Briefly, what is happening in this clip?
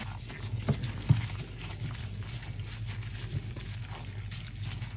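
Gloved hand rubbing spices and flour into raw fish pieces in a glass baking dish: faint wet rubbing with a few light knocks, over a steady low hum.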